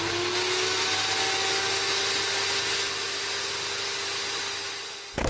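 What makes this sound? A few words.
small electric motor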